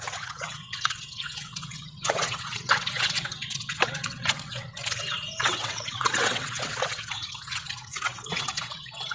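Live fish splashing and thrashing in shallow water in a gathered net while hands sort through them: irregular splashes and slaps throughout. A steady low hum runs underneath.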